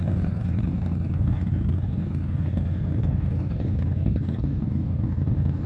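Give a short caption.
1949 Ford F1's flathead V8 with Offenhauser heads idling steadily.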